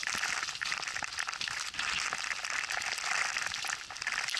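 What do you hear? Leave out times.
Hikers' footsteps crunching on a snowy, rocky trail, with irregular clicks and scrapes of trekking poles and rustling of clothing and packs, over wind noise on the microphone.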